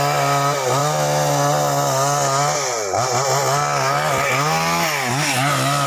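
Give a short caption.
Two-stroke chainsaw cutting through a felled tree trunk.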